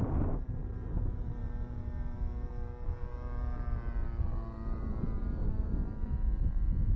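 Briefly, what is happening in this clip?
Engine of a large radio-controlled Ryan STA scale model plane in flight, a droning note that rises and falls in pitch as the plane moves about and the throttle changes.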